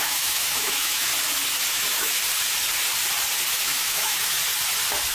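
Chopped vegetables sizzling in hot oil in a non-stick kadhai, a steady hiss, while a spatula stirs them with a few light scrapes against the pan.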